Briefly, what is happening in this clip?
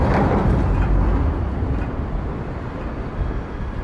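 City street traffic: cars passing.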